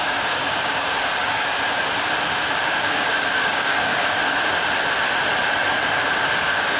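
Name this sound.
heat gun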